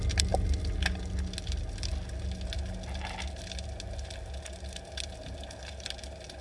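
Underwater ambience picked up by a submerged camera: a low steady hum and rumble with scattered sharp clicks and crackles, fading gradually.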